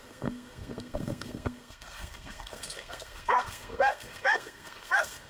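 Brief insect buzzing with a few clicks, then a dog barking four short times about half a second apart.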